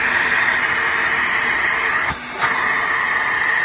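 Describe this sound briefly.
Saenz flow bench's vacuum motors pulling air through a Trick Flow small-block Mopar cylinder-head port at 28 inches of depression: a loud, steady rush of air.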